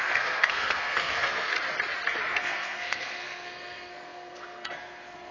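Scattered applause, many small claps that die away over the second half. A faint steady hum comes in near the middle.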